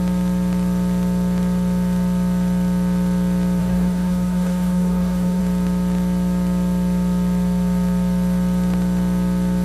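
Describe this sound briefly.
Steady electrical mains hum: a low drone with a ladder of fainter, higher steady tones above it, and no other sound.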